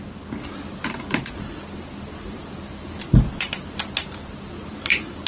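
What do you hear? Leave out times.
Hand tool clicking and tapping against a starter motor's metal housing as its body screws are done up.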